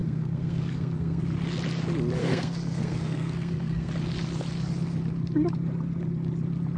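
Boat motor running steadily with a constant low hum, over wind and water noise.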